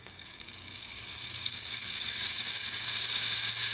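A high, steady hiss that swells gradually from silence, growing louder throughout, with a faint low hum underneath.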